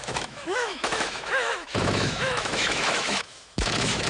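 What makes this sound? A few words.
gunfire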